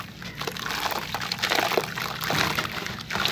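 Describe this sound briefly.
Hands sloshing and crumbling wet sand-cement lumps in a plastic tub of water.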